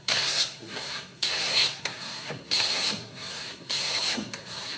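Metal hand bench plane cutting shavings from a timber edge in repeated strokes, about one a second, each a hissing, scraping cut. The strokes are evening up a high side of the edge to bring it level with a marking-gauge line.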